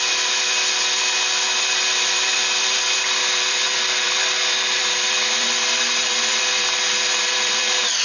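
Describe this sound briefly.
Metal lathe starting up and running steadily with several steady tones while taking a final light turning cut on a workpiece.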